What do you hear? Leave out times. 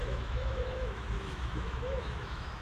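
A pigeon cooing.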